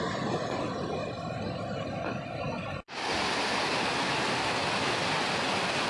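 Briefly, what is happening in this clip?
Water rushing steadily through a breached earthen dam.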